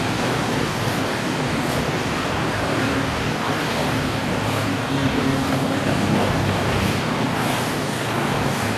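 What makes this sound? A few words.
traffic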